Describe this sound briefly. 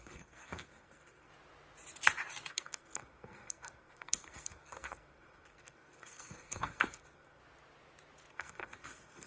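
Pages of a paper instruction booklet being flipped through.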